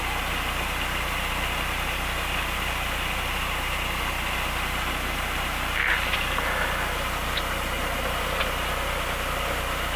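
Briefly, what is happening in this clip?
Cessna 172's propeller engine idling at low power while the plane taxis slowly, a steady drone heard inside the cockpit.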